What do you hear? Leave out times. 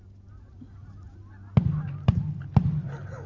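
A flock of Canada geese honking.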